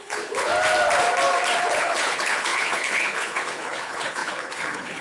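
Audience applauding in a hall, with a few cheering voices in the first two seconds. The applause is loudest early and fades toward the end.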